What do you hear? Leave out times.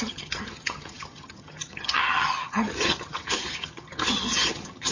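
Close-miked wet chewing and lip-smacking of soy-braised pig's head skin and meat, with irregular sticky clicks and louder smacking bouts.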